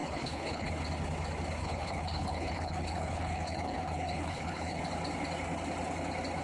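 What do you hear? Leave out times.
Scania tipper truck's diesel engine running steadily while the trailer's tipping body is raised hydraulically.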